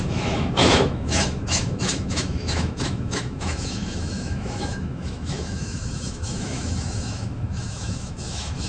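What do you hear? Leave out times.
Irregular strokes of sandpaper and a file scraping on the cast-metal blade guard of a Delta compound miter saw, smoothing off burrs, with a brush sweeping off the sanding dust.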